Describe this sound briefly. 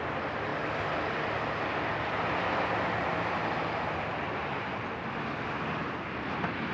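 Steady rumble and wind noise as a freight train moves off into the distance.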